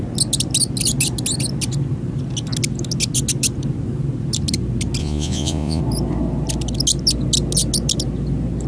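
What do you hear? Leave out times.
Clusters of short, high squeaks and chirps from a video for cats playing through a smartphone's small speaker, over a steady low hum.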